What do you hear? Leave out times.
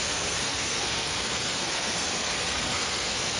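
Tall waterfall plunging down a rock face: a steady, unbroken rush of falling water.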